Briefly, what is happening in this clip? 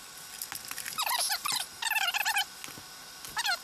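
Hand work on a plastic 1/10-scale RC Jeep body: scattered clicks and rattles of small plastic parts and a screwdriver, with a few short squeaks that slide down in pitch.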